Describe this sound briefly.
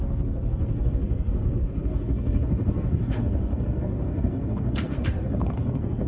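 Hunter Original ceiling fan running, a steady low hum and whoosh of its motor and the blades moving air.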